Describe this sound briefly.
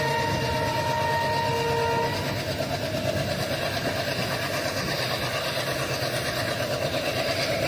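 Express train's running noise heard from the coach doorway.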